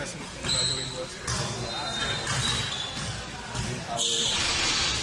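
Basketballs bouncing on a gym floor in a large, echoing hall, with indistinct voices around and a brief hiss about three and a half seconds in.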